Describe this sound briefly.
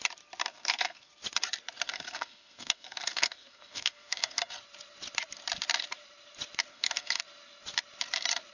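Blue painter's tape being pulled off the roll and torn in short, irregular crackling rips while it is wrapped around the grinder's stone to mask it.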